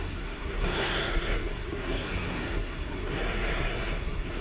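A woman breathing audibly, several long breaths in and out, one after another, while moving through a yoga vinyasa.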